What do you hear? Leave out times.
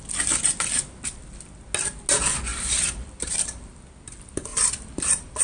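Metal spoon stirring and tossing instant noodles in a stainless-steel mixing bowl: irregular scrapes and clinks of metal on metal, in short bursts with brief pauses between strokes.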